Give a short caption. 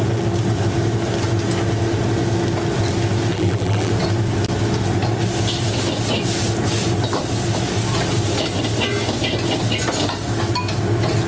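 Rice noodles sizzling as they are stir-fried in woks, with metal ladles scraping and clacking against the wok, over a steady low kitchen hum.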